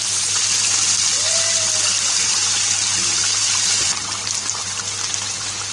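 Thick chicken curry gravy bubbling and sputtering in an open pan as it reduces, nearly dried down. A steady hiss underneath cuts off suddenly about halfway through, leaving the pops of the bubbles.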